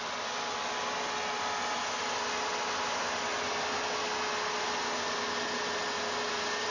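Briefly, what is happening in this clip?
Kubota ER470 crawler combine harvester running with a steady engine hum and whine.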